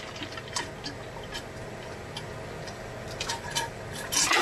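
A person drinking from a glass mug: faint small clicks, then a few louder gulps and swallows near the end.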